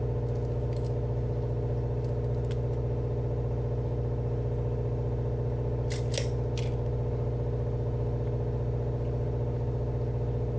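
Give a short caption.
Steady low machine hum throughout, with a few sharp metallic clicks from a handheld router being set for depth by hand.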